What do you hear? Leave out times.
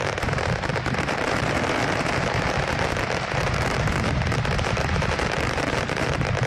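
Fireworks display going off in a dense barrage, with many overlapping bangs and crackles running together at a steady loudness.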